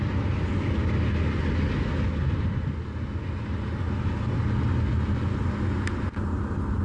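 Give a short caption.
Amtrak GE P42DC diesel locomotive working under throttle as it pulls a passenger train away.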